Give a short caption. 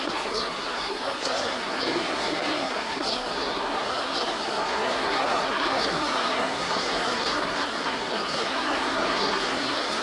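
Birds chirping and calling outdoors, many short chirps throughout over a steady background hiss.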